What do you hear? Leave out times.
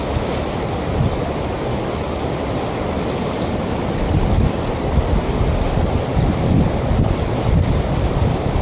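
Wind buffeting the microphone over a steady low rush, swelling in gusts.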